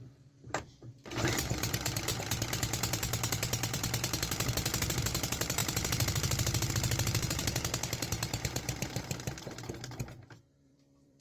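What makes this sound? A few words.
engine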